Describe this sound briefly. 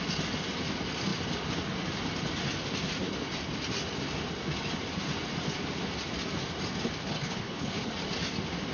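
A long rake of bogie bulk-powder tank wagons rolling past close by: a steady rolling noise of steel wheels on rail, with a dense, continuous clickety-clack of wheels crossing rail joints.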